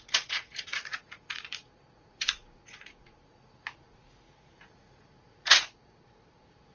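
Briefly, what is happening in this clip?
Short clicks, crackles and taps of hands handling a new laptop battery as its top adhesive liner is peeled off and the cells are pressed into the case.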